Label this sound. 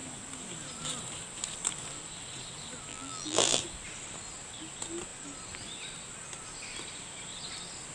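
insects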